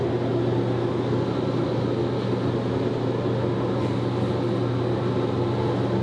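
Tower elevator running, a steady mechanical hum heard from inside the moving cab.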